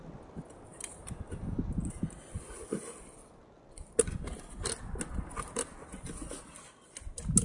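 Split sections of a wooden log knocking together as they are handled and set down, with rustling and a run of light clicks.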